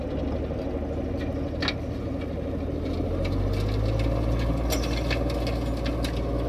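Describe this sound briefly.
IHC 1055 tractor's diesel engine running steadily.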